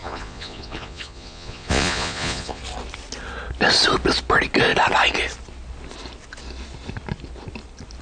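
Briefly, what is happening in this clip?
Close-miked chewing of a mouthful of tortellini and sausage soup, with soft wet mouth sounds.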